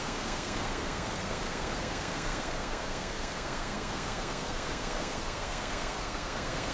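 Steady rush of ocean surf and wind: an even, unbroken noise with no distinct single wave breaking.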